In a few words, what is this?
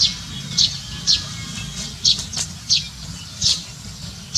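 bird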